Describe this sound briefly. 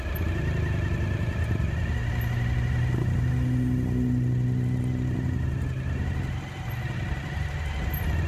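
Motorcycle engine running steadily under way.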